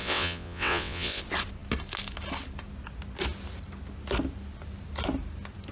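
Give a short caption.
Sand-based slime being stretched, pulled apart and squeezed by hand.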